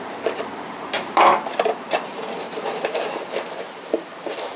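Handling of paper-craft ball and scissors on a wooden table: a few light knocks and clicks, the loudest about one and a half seconds in, as the scissors come out from behind the glued flap.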